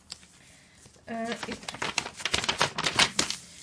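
A folded sheet of lined paper rustling and crackling as a letter is unfolded by hand, a rapid run of crinkles for about two seconds after a quiet start.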